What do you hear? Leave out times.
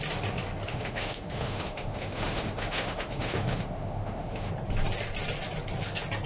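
Water in a stainless steel pot heating on an induction hob and coming to a boil: irregular crackling and popping of bubbles, with a few sharper clicks.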